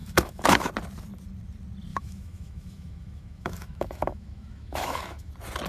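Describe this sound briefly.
Plastic parts of a DD15 crankcase breather housing being handled, clicking and knocking against each other and the cardboard.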